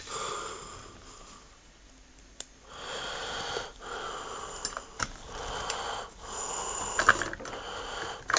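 Aluminium headset-stand arm being pushed and knocked against its base, giving a string of small clicks and knocks about once a second, with breathing in between. The arm is fitted the wrong way round, so it will not seat.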